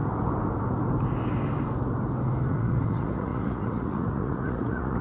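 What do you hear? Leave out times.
Steady low outdoor background noise on open water, with faint short bird calls above it.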